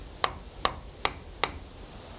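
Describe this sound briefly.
A wooden mallet knocking a wooden wedge in along a log on a sawmill carriage, wedging the log tight.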